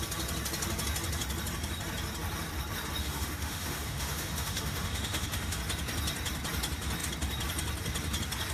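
Garrett steam traction engine working hard on an uphill climb, a steady loud running beat of the engine with a deep low rumble, heard from close behind it.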